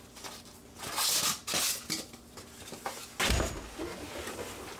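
Flat-pack bookcase being unpacked: scraping and sliding of the cardboard box and white shelf panels, with a heavy thud a little past halfway as a panel or the box is set down on the floor.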